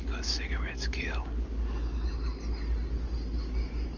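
Film soundtrack: a man's voice says a few words in the first second and a half, over a steady low rumble that runs underneath.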